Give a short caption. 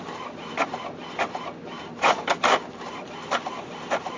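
HP OfficeJet Pro 6978 inkjet printer making copies.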